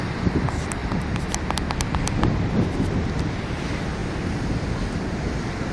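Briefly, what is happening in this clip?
Wind buffeting the phone microphone over the steady rush of breaking surf on a river bar.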